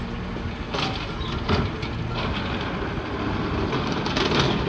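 Automated side-loader garbage truck running at the curb, its engine giving a steady low rumble while the lifting arm handles waste carts. Several metallic clanks and knocks come about a second in, just after, and again near the end.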